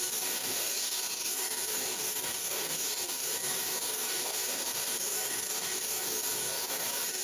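Quick Jet VL1S micro milling machine's spindle at 14,400 rpm, driving a 4 mm bull-nose end mill through a rough cut in hardened HRC52 steel: a steady high hiss with a faint whine under it.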